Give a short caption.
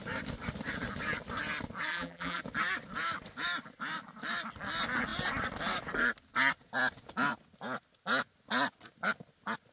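White domestic ducks quacking loudly as they are caught and handled, many calls overlapping at once.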